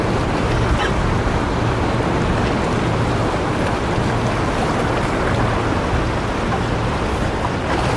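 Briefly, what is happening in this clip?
Steady wash of ocean waves sloshing among the rocks of a jetty, with some wind on the microphone.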